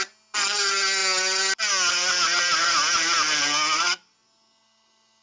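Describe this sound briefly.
Pen-style cordless rotary tool grinding off the bent-over axle-retaining posts on a die-cast toy car base, in several bursts. Its whine wavers and dips as the bit bites into the metal.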